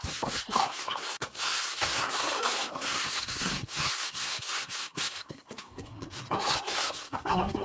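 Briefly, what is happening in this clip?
A straight screed bar and gloved hands scraping across a damp sand-cement floor screed in many short, rough strokes.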